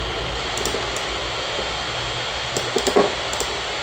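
A quick cluster of faint computer mouse clicks about three seconds in, over near silence.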